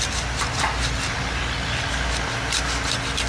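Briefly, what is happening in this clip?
Sharp, scattered clicks of a mrigal carp being scaled and cut on a boti blade, scales snapping off against the metal, over a steady low rumble.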